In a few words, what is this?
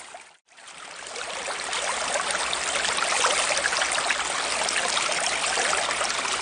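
water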